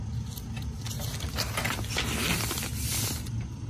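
Paper instruction sheet rustling as it is picked up and unfolded, with a few light clicks before the rustle, which runs from about two seconds in to shortly before the end.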